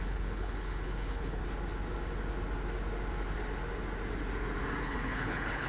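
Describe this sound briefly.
Car driving on a highway, heard from inside the cabin: a steady low road and engine rumble.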